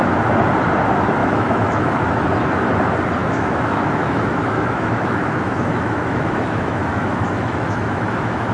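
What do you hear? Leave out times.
Boeing 777 jet engines on landing approach, heard from far off as a steady rumble. Faint short bird chirps come through above it now and then.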